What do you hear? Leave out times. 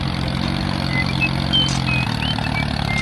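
A steady low engine drone.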